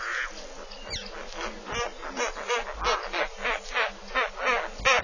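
Birds calling: a rapid run of short, harsh, honking notes, about four to five a second, starting about two seconds in. A brief falling whistle comes about a second in.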